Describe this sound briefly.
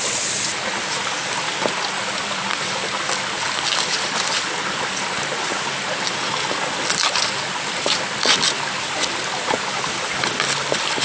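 A stream running steadily.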